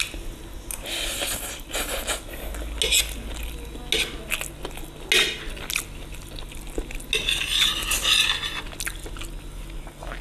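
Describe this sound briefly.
Close-miked chewing of chow mein noodles, with wet mouth sounds throughout.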